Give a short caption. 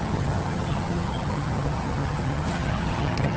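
Steady low outdoor rumble, with a few faint short high chirps and a couple of light clicks.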